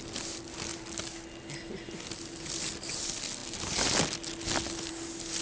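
Rustling and scuffing of a child's padded winter jacket sliding down a steel stair handrail, over a steady low hum. The loudest scrape comes about four seconds in.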